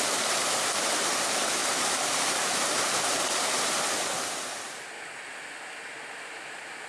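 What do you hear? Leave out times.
Typhoon wind and rain.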